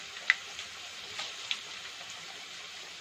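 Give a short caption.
Battered chicken pakoda pieces deep-frying in hot oil in a kadai, the oil sizzling with many sharp crackles and pops.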